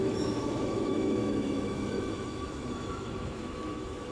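GVB Amsterdam metro train rolling along the platform and slowing, its running rumble fading over the second half, with thin steady high-pitched tones above it.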